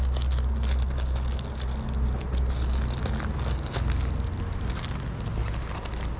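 Gloved hands handling a packed bag and its strapped-on plastic water bottle on a bicycle's rear rack: a dense run of rustles, crackles and clicks over a steady low rumble.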